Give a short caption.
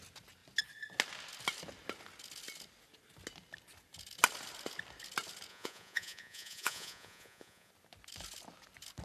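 Badminton rally: repeated sharp smacks of rackets striking the shuttlecock, with shoes squeaking briefly on the court floor and feet landing between shots.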